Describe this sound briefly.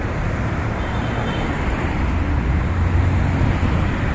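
Steady city street traffic.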